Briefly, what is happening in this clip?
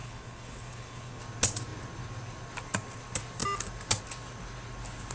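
Computer keyboard typing: scattered keystrokes in short irregular runs, over a steady electrical hum with a faint constant whine.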